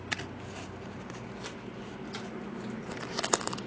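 Trading cards and foil card-pack wrappers being handled: a few light clicks and taps, then crinkling of the foil packs in the last second or so.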